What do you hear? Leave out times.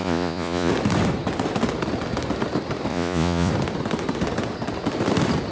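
Aerial fireworks shells bursting in a dense barrage, many bangs in quick succession with no pause.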